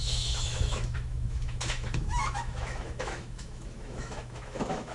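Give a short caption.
Green plastic spoon scooping thick pumpkin-applesauce purée and knocking against a glass bowl and a plastic funnel on a mason jar, a series of scattered clicks and taps over a steady low hum.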